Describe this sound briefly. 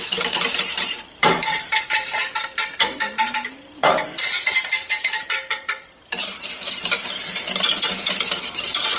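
Wire whisk beating fast against the inside of a stainless steel saucepan, whisking cream into a thick roux-based white sauce, a rapid metallic scraping and clicking with three short pauses.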